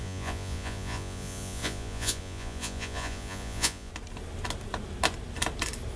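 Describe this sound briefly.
Irregular small clicks and taps of a small Phillips screwdriver and tiny screws as the screws holding a laptop cooling fan are taken out, over a steady low hum.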